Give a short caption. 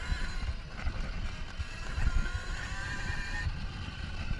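Kuberg Ranger electric dirt bike's motor whining at speed, its pitch rising and falling as the rider speeds up and slows, over a steady low rumble of wind and the bumpy trail.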